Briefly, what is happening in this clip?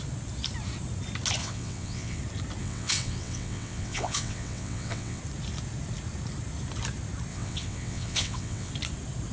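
Outdoor forest ambience: a steady high-pitched insect drone over a low rumble, broken by about ten scattered sharp clicks and snaps as hands work among twigs and shallow muddy water.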